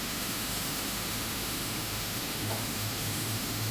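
Raw diced boneless chicken frying in oil in a nonstick pan: a steady sizzle, at first stirred with a silicone spatula. The chicken is just starting to cook and turn white.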